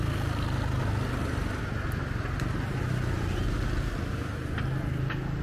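A motor vehicle passing close by, its low engine hum fading away over the first second or so, then a steady low rumble of street traffic.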